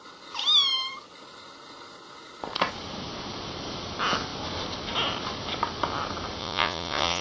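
A kitten's single high meow, rising then falling, about half a second in. From the middle on comes a steady rustling with small scuffs and clicks as the kittens wrestle on a blanket.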